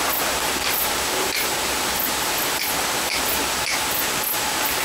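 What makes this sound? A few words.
clicks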